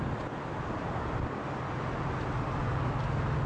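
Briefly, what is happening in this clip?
Wind buffeting the microphone on the deck of a moving tour boat, over the boat's engine and water rushing past the hull.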